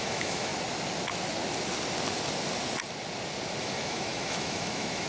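Steady rushing outdoor background noise, with two sharp clicks, a small one just over a second in and a louder one about three seconds in.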